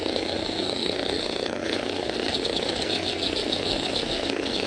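Small electric motors and Lego Technic gear trains of a motorized Lego Technic 8265 wheel loader running, a high whine with a wavering pitch over gear rattle. It cuts out briefly twice and is louder in the second half.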